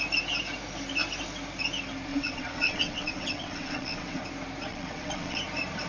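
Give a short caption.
Crawler bulldozer moving, its steel tracks squealing in repeated high-pitched bursts over the steady running of its diesel engine.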